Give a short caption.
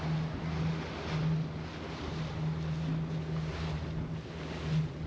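A boat's motor running at a steady drone while under way, with wind buffeting the microphone and water rushing past.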